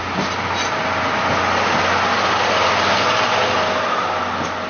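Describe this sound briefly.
Passenger coaches of a steam-hauled train rolling past at low speed, with a few sharp wheel clicks.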